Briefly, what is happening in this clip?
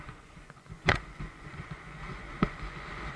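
Mountain bike riding fast down a dry dirt trail: steady tyre and ride rumble, with sharp clanks and rattles from the bike over bumps.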